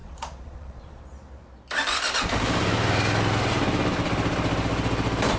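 Kawasaki KLR650 single-cylinder engine starting about two seconds in and running briefly, then a sharp clunk and the engine cutting out near the end. It dies because the kickstand safety switch plug is unplugged, so the CDI sees no ground path.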